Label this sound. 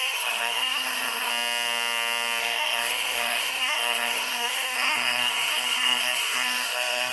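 model engine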